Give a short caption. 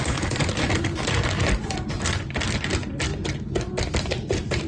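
A plastic bag of blended garlic crinkling and clicking as it is handled and pressed flat by hand on a countertop.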